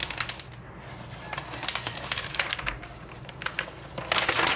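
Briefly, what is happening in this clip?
Handling noises from unpacking a 16-inch MacBook Pro: a thin protective sheet rustling as it is pulled off, with irregular taps and knocks as the aluminium laptop is lifted, turned and set down on the desk.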